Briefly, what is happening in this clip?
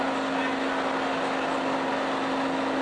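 Oil-free rotary piston compressor running with a steady hum over a loud rushing noise.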